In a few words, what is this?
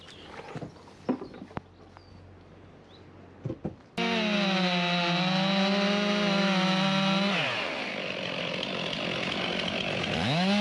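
chainsaw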